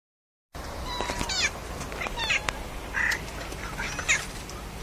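Cats meowing: four or five short, high-pitched, wavering mews, spaced about a second apart.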